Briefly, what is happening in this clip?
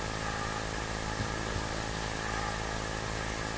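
A steady low hum with a constant pitch.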